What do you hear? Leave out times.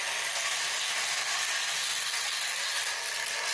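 Vintage Tri-ang Railways electric model locomotive whirring steadily as it pulls two carriages round metal track, its wheels rattling over the rail joints. It is running on old track that still needs cleaning.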